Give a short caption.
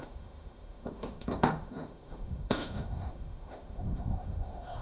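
Flat steel strips handled and set down on a wooden workbench among hand tools: scattered light metallic clinks and knocks.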